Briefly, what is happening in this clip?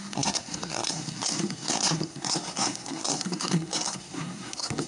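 MF8 Gigaminx, a plastic dodecahedral twisty puzzle, being turned by hand. Its layers clack and click in quick runs, with short pauses between them.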